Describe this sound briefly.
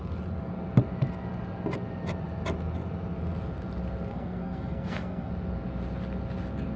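Steady mechanical hum, like a running motor or engine nearby.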